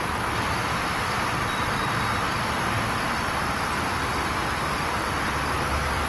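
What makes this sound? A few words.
horn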